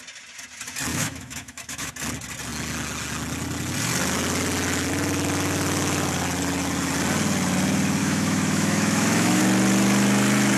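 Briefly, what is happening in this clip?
Engine of a lifted, mud-tyred square-body GM pickup bogging in deep mud.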